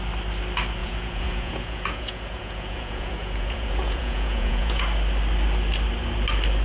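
Close-miked eating: a mouthful of rice and fish being chewed, with a handful of sharp, wet mouth clicks and lip smacks scattered through, over a steady low hum.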